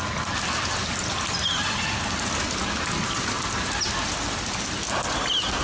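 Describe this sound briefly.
Light rain pattering steadily on the pen, with a sow's occasional soft grunts and snuffling close by.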